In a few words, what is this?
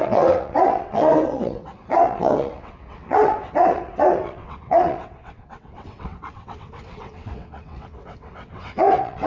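dog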